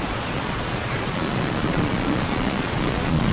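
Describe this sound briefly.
Steady heavy rain hissing down.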